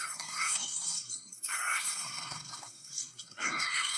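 A young dragon in a fantasy TV drama's soundtrack screeching and hissing in two long, harsh stretches, then a shorter, higher pitched cry near the end.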